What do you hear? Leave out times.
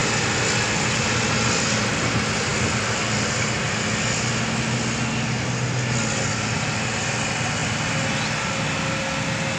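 Hitachi Zaxis hydraulic excavator running under load, its diesel engine and hydraulics droning steadily as it tracks and turns by a dirt pile.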